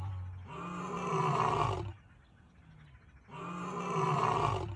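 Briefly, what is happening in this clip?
The tail of a falling howl.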